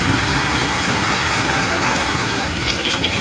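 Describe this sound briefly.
Farm machine engines running steadily.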